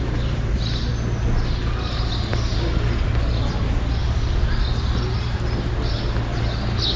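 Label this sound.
footsteps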